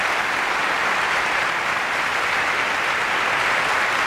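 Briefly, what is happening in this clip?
Concert audience applauding.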